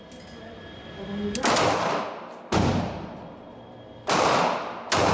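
Four 9mm shots from a Sig P229 Legion DA/SA pistol at an uneven pace, the last two closer together. Each shot rings on in the echo of an indoor shooting range.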